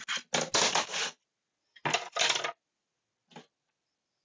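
Plastic remote controls clattering and knocking against a wooden wall organizer as they are set into its slots. The sound comes in two clusters of clicks, the first in the opening second and the second about two seconds in, then one faint tick.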